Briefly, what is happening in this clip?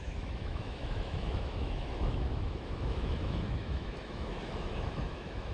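Wind buffeting the microphone in a heavy, uneven rumble over the wash of breaking surf.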